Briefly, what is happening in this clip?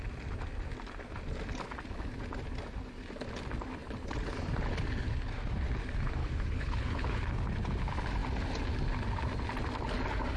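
Mountain bike ridden along a rocky dirt singletrack, heard from a handlebar-mounted camera. Wind buffets the microphone, the tyres rumble over dirt and stones, and the bike rattles, with occasional sharp clicks and knocks.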